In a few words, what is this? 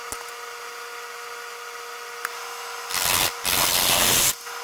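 wood lathe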